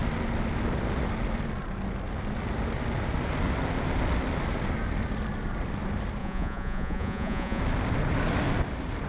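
Radio-controlled Piper model airplane in flight, heard from its own onboard camera: a steady motor-and-propeller drone under heavy wind rush. The drone shifts slightly in pitch, swells just before the last second or two, then drops a little in level.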